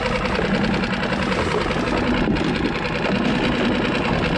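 Small boat motor idling steadily with a fine even rhythm, with a couple of short knocks from gear being handled on the skiff about halfway through.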